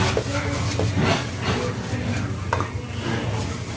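Shaving brush working lather over the jaw and neck: faint, short swishing strokes, a few a second.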